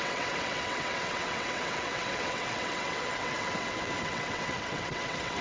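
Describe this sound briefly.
AH-64 Apache helicopter's turbine engines running steadily: a high, steady whine over an even rush of noise.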